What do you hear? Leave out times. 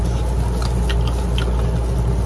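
Close-up eating sounds: chewing and lip-smacking on chicken adobo wings, heard as soft scattered clicks, over a steady low hum.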